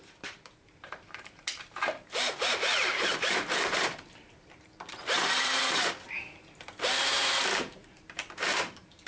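Cordless drill-driver with a screwdriver bit, driving screws into a two-stroke outboard's air silencer cover: several quick trigger bursts, then two runs of about a second each, and two more short bursts near the end, the motor's pitch rising as it spins up.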